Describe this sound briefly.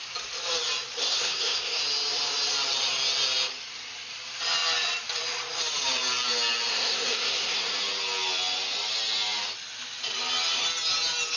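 Corded angle grinder cutting into the rotted-out steel of a riding-mower deck: a loud grating screech over the motor's whine, sparks flying.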